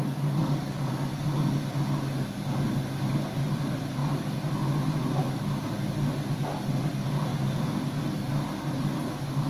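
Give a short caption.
Front-loading washing machine running a wash cycle: a steady hum from the machine as the drum turns the laundry.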